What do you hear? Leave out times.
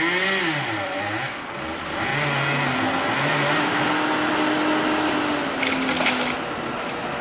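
A two-stroke chainsaw cutting into a standing tree trunk.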